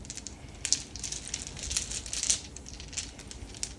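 Dice clicking and rattling against one another inside a cloth dice bag as a hand rummages through them, a steady run of small clicks with a few louder clacks.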